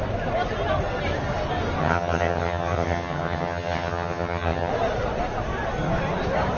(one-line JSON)
{"title": "FINAL DA FEIRA LIVRE de Cruz das Almas, BA, Brasil - Final da Feira Livre de Cruz Das Almas- Frente ao Supermercado Central", "date": "2014-03-08 08:44:00", "description": "Captação feita com base da disciplina de Som da Docente Marina Mapurunga, professora da Universidade Federal do Recôncavo da Bahia, Campus Centro de Artes Humanidades e Letras. Curso Cinema & Audiovisual. CAPTAÇÃO FOI FEITA COM UM PCM DR 50, NO FIM DA FEIRA LIVRE MUNICIPAL EM CRUZ DAS ALMAS-BAHIA", "latitude": "-12.68", "longitude": "-39.10", "timezone": "America/Bahia"}